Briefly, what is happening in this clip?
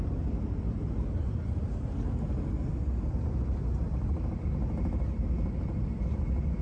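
Steady low rumble of a Shinkansen bullet train running at speed, heard inside the passenger cabin.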